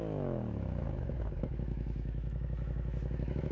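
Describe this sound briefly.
Yamaha MT-07's 689 cc parallel-twin engine being revved through an Akrapovic 2-in-1 carbon exhaust with the baffle removed.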